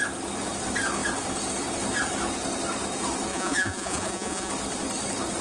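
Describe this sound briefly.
Straw bending machine running at production speed: a steady mechanical hum and rattle, with short high squeaks coming at irregular intervals.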